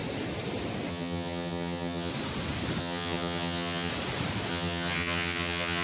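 Steady rushing of a waterfall and river rapids pouring over rock, getting a little louder and brighter toward the end.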